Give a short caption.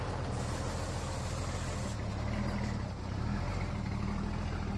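Heavy truck engine running continuously.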